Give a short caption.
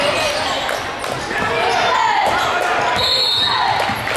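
Basketball game sound in a gym: the ball bouncing on the court, with voices in the hall.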